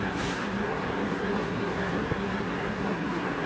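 A steady mechanical whir with a low hum, unchanging in level. Over it come short scratchy strokes of a marker writing on a whiteboard, the clearest about half a second in.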